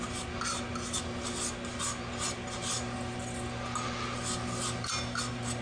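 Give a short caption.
Fingers tapping and scraping dry instant yeast out of a small stainless-steel measuring cup into a stainless-steel mixing bowl.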